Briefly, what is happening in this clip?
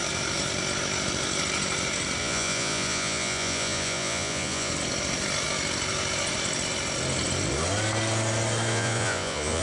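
Stihl TS 420 two-stroke cut-off saw running under load, its abrasive blade grinding through concrete pavers in a long continuous cut.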